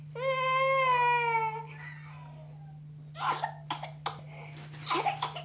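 Infant with whooping cough giving a long, high-pitched cry, then from about halfway through a run of short coughs in quick succession: the coughing fit typical of pertussis in babies.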